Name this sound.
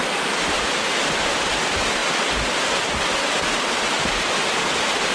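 creek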